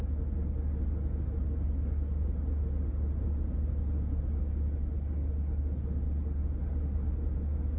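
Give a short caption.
A car driving at a steady speed: a constant low rumble of tyre, road and engine noise that does not change.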